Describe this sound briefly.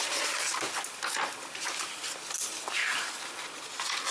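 Paper pages of a sticker album being handled and turned.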